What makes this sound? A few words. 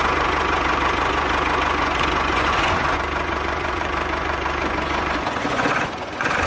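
engine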